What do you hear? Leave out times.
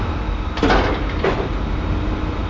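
Clunks from a car-hauler trailer's steel loading ramps as a Rolls-Royce stretch limousine rolls down them.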